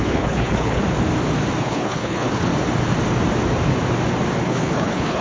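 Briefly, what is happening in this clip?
Steady harbour-side noise of wind and water, with a faint low hum underneath.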